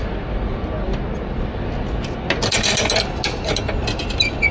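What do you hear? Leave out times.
Clinking and clattering of hand tools and metal parts being handled, in three bursts of sharp knocks.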